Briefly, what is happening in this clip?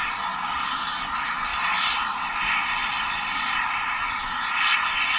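Austerity 0-6-0 saddle-tank steam locomotive working a train up a steep gradient, a steady drone throughout.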